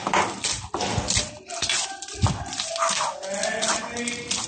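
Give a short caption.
Hands kneading soft pizza dough in a glass bowl: a run of soft slaps, squishes and presses as the dough is pushed and folded, with occasional light knocks from the glass bowl.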